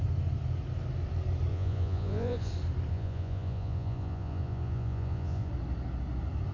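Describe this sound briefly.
Heavy diesel trucks running on a hill road.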